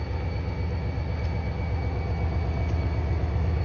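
Distant diesel locomotive running with a steady low rumble, with a few faint ticks of raindrops hitting the phone.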